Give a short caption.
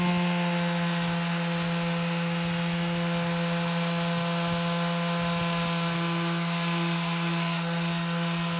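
Electric orbital finishing sander running steadily as it sands a resin-coated wooden cheese board.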